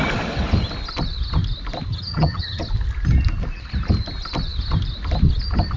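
Water splashing and sloshing in irregular short splashes over a low rumble, with faint high bird chirps.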